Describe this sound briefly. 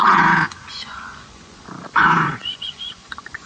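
An animal vocalizing.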